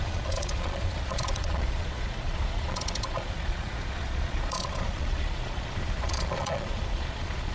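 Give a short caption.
Ratchet wrench with an anode-rod socket clicking in short runs of quick clicks, several times over, as a magnesium anode rod is tightened into an RV water heater tank.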